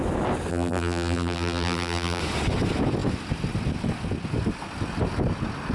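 Wind buffeting the microphone, mixed with the engine and tyres of a pickup truck rolling slowly past close by; the rushing noise swells about one and a half seconds in, then gusts unevenly.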